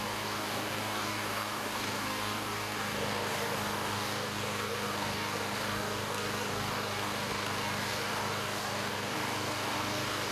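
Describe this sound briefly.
Push mower's small single-cylinder engine running on charcoal lighter fluid in place of gasoline.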